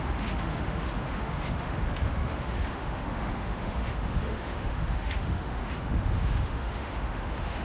overpass in brussels